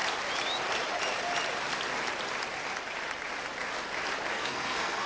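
Audience applauding steadily, a dense, even run of many hands clapping.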